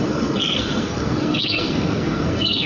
Pedra Grande, Cantareira - São Paulo - Brazil Atlantic Forest - Pedra Grande - city overview